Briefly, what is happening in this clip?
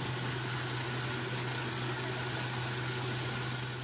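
Pickup truck engine running steadily as it drives through shallow muddy water, with a constant hiss of noise over the hum.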